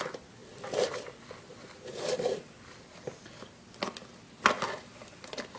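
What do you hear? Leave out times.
A clear plastic container being slid and scraped across a hardwood floor by hand, with scattered clicks and knocks.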